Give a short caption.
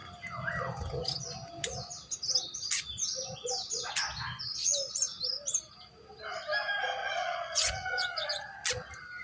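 Small wild songbirds (jongkangan) chirping and calling repeatedly around a caged bird.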